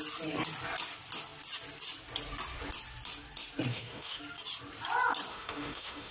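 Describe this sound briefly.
A metal spatula stirring and scraping around an aluminium wok.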